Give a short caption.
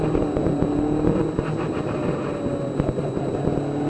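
Onboard sound of a Legends race car's Yamaha motorcycle engine at racing speed, its pitch climbing and dropping back several times, over rough wind and road noise on the camera.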